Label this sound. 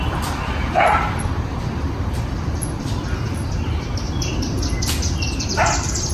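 dog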